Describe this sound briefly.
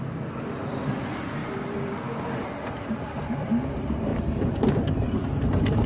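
Enclosed electric mobility scooter driving along a street.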